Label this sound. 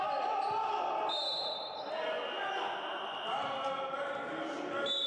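basketball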